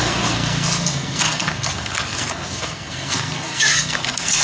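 Cardboard box sleeve and styrofoam packaging being handled: a sliding, rustling scrape for about the first second, then a few sharp clicks and knocks. A steady low hum runs underneath.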